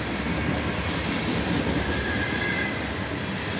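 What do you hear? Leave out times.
Norfolk Southern freight train of tank cars rolling past: steady rumble and clatter of steel wheels over the rail joints, swelling louder a few times.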